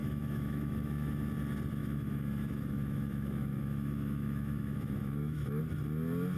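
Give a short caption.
Antique Ski-Doo snowmobile's two-stroke engine running at speed.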